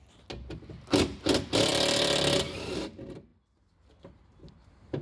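Cordless impact driver hammering for about a second as it undoes a T30 Torx bolt holding the window regulator in the door, after a few knocks as the bit is set on the bolt.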